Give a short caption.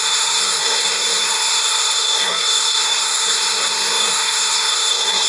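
Bosch Colt router spindle on a Taig CNC mill running at high speed with a steady high-pitched whine, as a quarter-inch two-flute carbide end mill cuts a bait mold under flood coolant.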